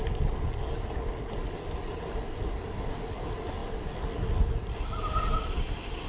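Wind rumbling on a bike-mounted action camera's microphone and road-bike tyres humming on the tarmac while riding. There is a brief squeal about four and a half seconds in.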